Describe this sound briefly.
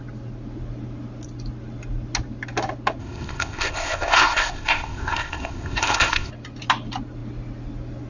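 Battered plastic VHS clamshell case being handled and opened and its cassette moved: a busy run of plastic clicks, rattles and scrapes.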